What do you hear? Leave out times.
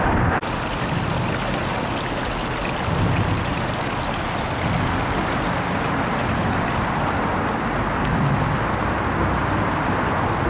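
Fast-flowing floodwater rushing, a steady even wash of noise.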